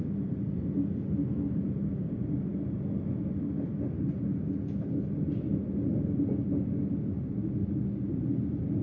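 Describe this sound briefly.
Argo Parahyangan passenger train running along the track, heard from inside the carriage: a steady rumble with a constant low hum.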